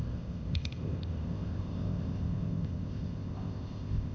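A steady low electrical-sounding hum, with three quick light clinks of a spoon against a small dish about a second in.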